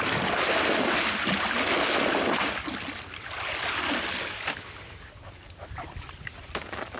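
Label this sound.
water splashing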